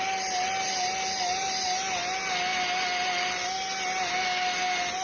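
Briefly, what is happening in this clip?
Corded electric polisher with a yellow foam pad buffing the sanded resin coat of a carbon fiber hood, its motor running with a steady whine.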